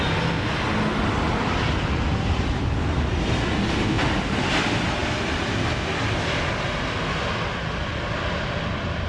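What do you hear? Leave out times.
Boeing 777 airliner's twin jet engines: a steady loud roar as it comes in to land, touches down and rolls out along the runway.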